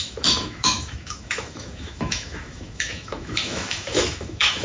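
Cutlery clinking against ceramic bowls and a pan during a meal: a string of irregular light clicks, some ringing briefly, with the loudest clink near the end. Mixed with wet eating and slurping sounds.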